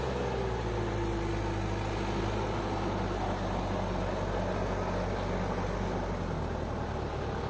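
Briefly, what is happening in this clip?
HMT 5911 tractor's diesel engine running steadily under load as it pulls a heavily loaded sugarcane trailer at low speed, its pitch drifting slightly up and down.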